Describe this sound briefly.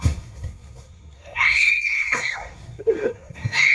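Children shrieking, shouting and laughing excitedly.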